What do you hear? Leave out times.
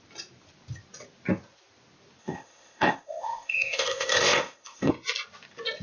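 A deck of tarot cards being shuffled by hand: scattered soft taps and slides of cards.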